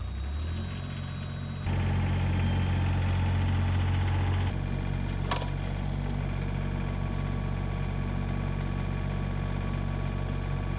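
Excavator engine starting up and running, the engine note stepping up about one and a half seconds in and easing back a few seconds later. A single sharp knock or crack about five and a half seconds in.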